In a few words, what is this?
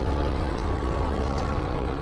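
motorcycle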